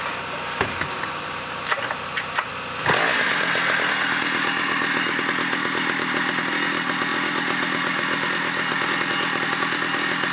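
After a few clicks, a vintage Stihl 075 chainsaw's 111 cc two-stroke engine starts about three seconds in and settles into a steady, evenly pulsing run.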